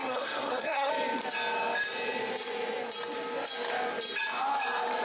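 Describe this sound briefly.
Temple bells ringing with metal clanging in rapid, uneven strikes during an aarti, the lamp-waving worship, with voices chanting over them.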